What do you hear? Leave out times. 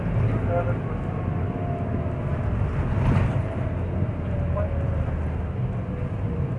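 Steady low rumble of a car driving through city traffic, heard from the moving car.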